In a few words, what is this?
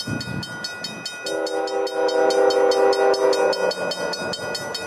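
train horn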